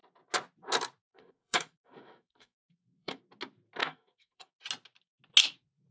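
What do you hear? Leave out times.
Small neodymium magnet balls clicking and snapping together as they are pressed into rows and a block, a dozen or more sharp clicks at irregular intervals.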